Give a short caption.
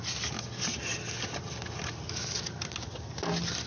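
Handling noise in a car's engine bay: scattered scrapes and light taps.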